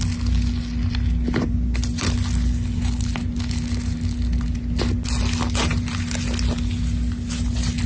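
Thick pink slime being pulled out of its tub and stretched by hand, giving faint sticky crackles and scattered soft pops as it tears apart, the sharpest pop about two seconds in.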